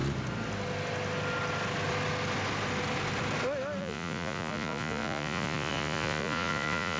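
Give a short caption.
Kubota DC-105X combine harvester's diesel engine running steadily at close range, a loud continuous mechanical din with a steady hum, while the machine sits bogged in mud.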